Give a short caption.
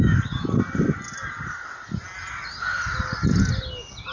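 Birds cawing repeatedly throughout, with several loud low rumbles close to the microphone.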